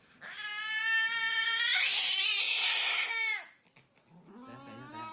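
Domestic cat yowling in distress while restrained for an injection in its foreleg. One long drawn-out yowl that turns harsh in the middle and falls away at its end, then a second yowl rising about a second later.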